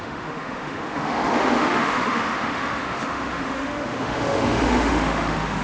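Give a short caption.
Road traffic going by: three vehicles pass one after another, each swelling up and fading away.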